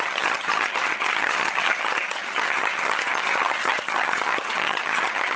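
Audience applauding a guest as he is introduced: dense, steady clapping from many hands.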